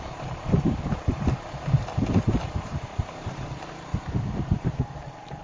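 Wind buffeting the microphone in uneven low gusts while a motorcycle runs underneath.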